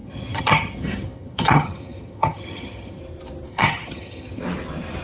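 Chef's knife chopping an onion on a wooden cutting board: four separate strokes, each a sharp knock, about a second apart.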